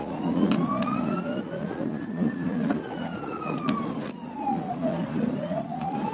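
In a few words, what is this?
ambulance siren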